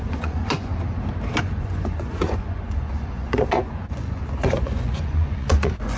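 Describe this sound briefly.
A BMW 335d's plastic engine-fan shroud being worked loose and pulled out by hand, giving many scattered clicks and knocks of plastic and tools.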